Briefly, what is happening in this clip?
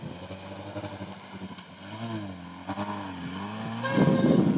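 Honda CR-V engine revving up and down as the SUV drives through loose sand, labouring for grip.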